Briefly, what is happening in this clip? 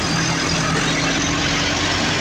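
Road traffic going up a hill.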